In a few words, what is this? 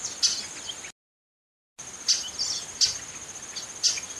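blackbird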